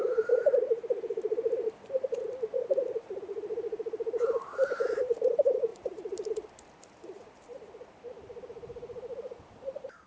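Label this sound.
black grouse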